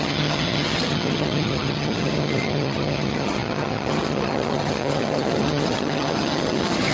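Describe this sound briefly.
Steady wash of ocean surf on a beach, with wind buffeting the microphone.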